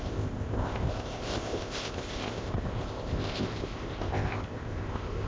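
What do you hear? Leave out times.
A four-wheel drive driving along: a steady low engine drone under road and tyre noise.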